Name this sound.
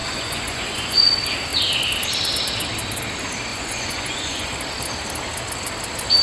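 goose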